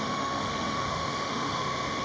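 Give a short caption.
Boeing B-52H Stratofortress's eight TF33 turbofan engines running at taxi power.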